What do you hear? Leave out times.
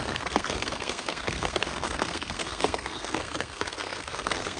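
Heavy rain falling steadily.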